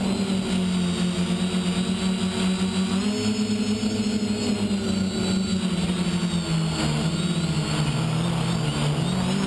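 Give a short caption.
Electric motors and propellers of an FPV quadcopter, heard through its onboard camera, buzzing steadily in flight.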